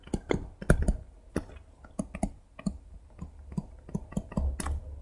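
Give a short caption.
Stylus tapping and clicking against a tablet screen during handwriting.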